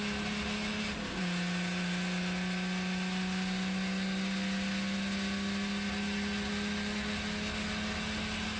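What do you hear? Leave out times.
Opala race car's 4.1-litre straight-six running hard at high revs, heard from inside the cabin.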